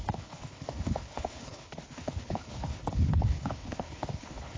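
A white mare's hooves striking a dirt track as she trots under a rider, a quick run of hoofbeats several a second. A brief low rumble about three seconds in is the loudest moment.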